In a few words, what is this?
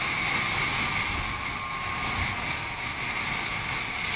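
scooter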